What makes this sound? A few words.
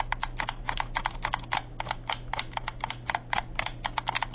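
mouse click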